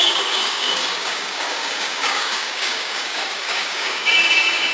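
Heavy rain falling steadily, a constant hiss of rain and running water. A short high chirp sounds near the start and again near the end.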